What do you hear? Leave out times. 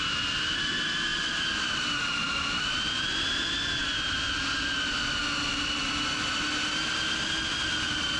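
6S-powered FPV quadcopter's brushless motors and propellers whining steadily in flight, the pitch rising and falling slightly throughout, heard from a camera on board the drone.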